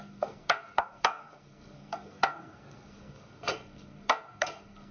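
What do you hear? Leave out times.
Wooden spatula stirring and scraping minced chicken keema stuffing in a nonstick pan, with irregular sharp knocks against the pan over a light frying sizzle.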